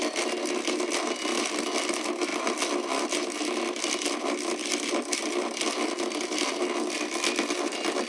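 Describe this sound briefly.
A small toy buzzing and jumping about, its motor running steadily with a constant rattling clatter.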